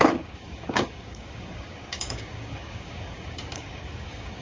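Metal clinking: two loud clanks about three-quarters of a second apart, then a few lighter clicks, over a steady low hum.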